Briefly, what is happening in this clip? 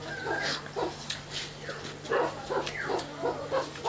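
Farm animal calls: a few high falling chirps early on.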